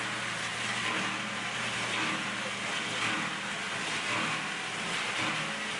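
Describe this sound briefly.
Ramco 30 HP plastic granulator running, its three-blade rotor chopping white plastic pipe fed into the throat: a loud, steady machine sound with irregular crackle from the plastic being cut.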